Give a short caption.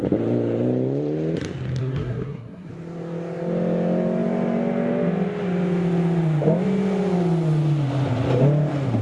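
Rally cars driven hard one after another on a gravel stage, among them a Mitsubishi Lancer Evolution VI and a Datsun 1600. Engines rev up and fall back again and again through gear changes and lifts.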